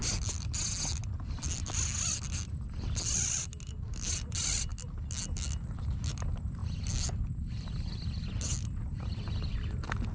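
Fishing reel being cranked in a series of short bursts, the line being wound in on a lure retrieve. The bursts are heaviest in the first half and come more sparsely later.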